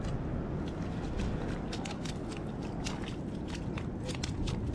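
Boots stepping on barnacle-covered shore rock: irregular sharp crunches and clicks over a steady low rumble.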